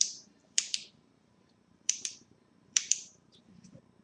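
Four groups of sharp clicks, mostly quick pairs, from a small switch being clicked as the bench lighting is changed to light the plate from underneath.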